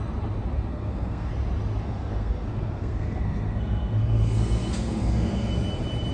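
Meitetsu red electric train starting to pull away from a station platform, over a low steady rumble. About three and a half seconds in, a hiss and a steady high-pitched whine from its traction equipment come in as it starts moving, with a single click about a second later.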